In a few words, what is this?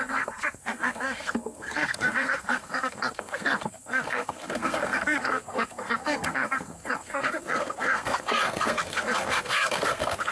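poultry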